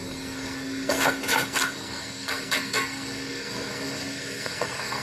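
Light clicks and taps of small hard objects, in two quick groups of about three each, over a faint steady hum.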